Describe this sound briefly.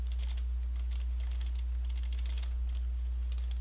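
McDonald's paper fry bag crinkling in the hands as it is held up and turned, a run of small irregular crackles, over a steady low hum.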